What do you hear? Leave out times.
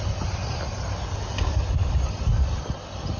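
RC rock crawler clambering over granite rocks: tyres and chassis knock and scrape on the stone.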